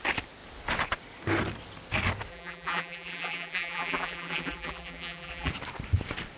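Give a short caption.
An action camera being handled by a gloved hand, its housing picking up irregular scratchy rustles and sharp clicks as it is moved and repositioned.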